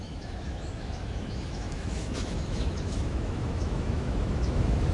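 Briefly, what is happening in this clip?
Outdoor field ambience: a rumbling wind-like noise, slowly growing louder, with scattered short bird chirps.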